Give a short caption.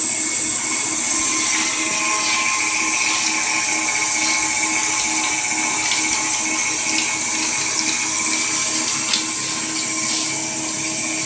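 Electric stand mixer running steadily: an even motor whir with a faint hum.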